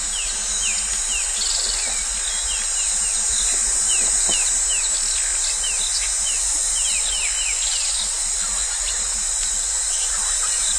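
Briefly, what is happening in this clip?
African bush ambience: small birds chirping in short falling notes, scattered throughout, over a steady high-pitched insect drone and a faint low electrical hum.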